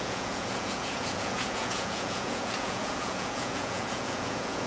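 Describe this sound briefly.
A kitchen knife sawing through a croissant's flaky crust, giving faint scratchy crackles over a steady background hiss.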